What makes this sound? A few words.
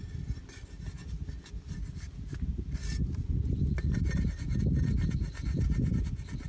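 cleaver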